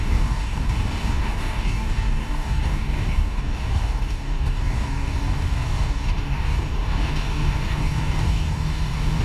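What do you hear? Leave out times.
Motorcycle cruising at a steady speed, heard from the rider's seat: a steady rush of wind noise with the engine's even hum underneath.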